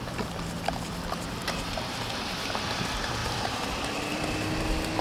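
A dog licking whipped cream from a small paper cup, with faint wet clicks scattered through, over a steady low vehicle hum.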